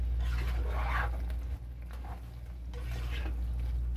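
A silicone spatula stirring bowtie pasta and chicken through a thick, creamy alfredo sauce in a skillet: soft, wet, irregular stirring noises, most distinct about a second in and again near the end, over a steady low hum.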